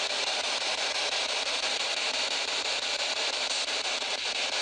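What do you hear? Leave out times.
Handheld ghost-hunting spirit box sweeping the radio band.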